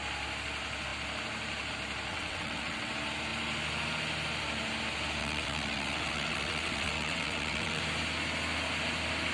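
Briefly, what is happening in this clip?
Diesel engine of a loaded Mitsubishi truck running steadily, growing gradually louder as the truck draws near on a muddy dirt road.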